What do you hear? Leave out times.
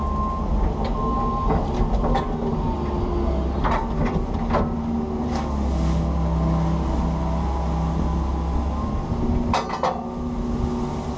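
Komatsu PC160 excavator's diesel engine and hydraulics running under load, heard from inside the cab, the engine note swelling and easing as the arm digs.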